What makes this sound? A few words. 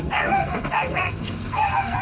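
animal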